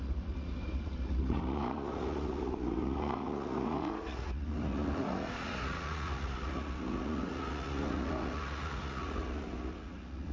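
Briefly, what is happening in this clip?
Porsche Panamera Turbo's twin-turbo V8 idling steadily through a REMUS stainless steel sport exhaust.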